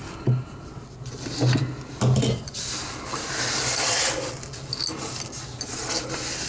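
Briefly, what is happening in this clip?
Small tools and metal parts clinking and knocking on a workbench as it is tidied.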